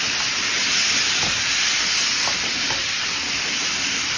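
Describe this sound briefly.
Onions and spices cooking softly in a stainless steel pan.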